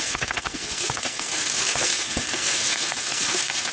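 Semolina crumbs frying in a pan, a steady sizzle with many small crackles and clicks as a wooden spatula stirs and breaks them up.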